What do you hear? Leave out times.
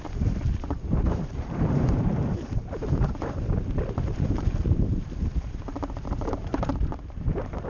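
Mountain bike riding down a rough dirt and stony forest trail: a continuous rattle and knocking of the bike over the bumps, with tyres on loose ground and wind buffeting the microphone.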